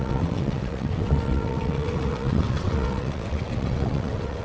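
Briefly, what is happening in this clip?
Two trains passing each other.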